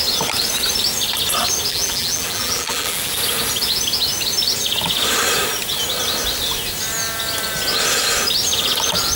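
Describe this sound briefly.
Dawn chorus: several birds singing, with many short chirps and trills and a few whistled notes.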